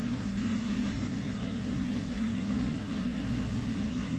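Steady mechanical hum with a constant low drone and an even hiss underneath.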